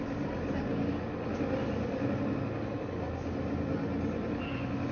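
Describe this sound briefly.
Mercedes-Benz Citaro bus heard from inside the passenger saloon.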